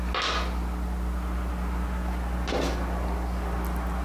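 Plastic primer bottle being opened and handled: a short, sharp noisy burst about a third of a second in and a softer one near three seconds. A steady low hum sits underneath.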